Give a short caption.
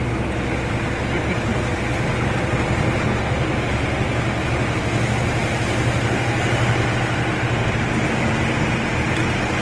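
Bus engine running steadily with road noise, heard from inside the driver's cab while under way.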